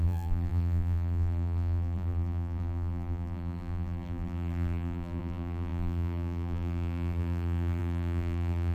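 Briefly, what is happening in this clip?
Steady engine and road noise of a motorcycle riding along a highway, a low drone with a hum that slowly rises in pitch as it gathers speed.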